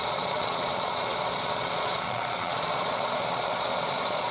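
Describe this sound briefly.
Vertical milling machine running.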